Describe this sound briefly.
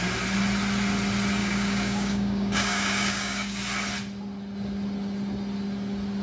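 Mazak VCS-530C CNC vertical mill running.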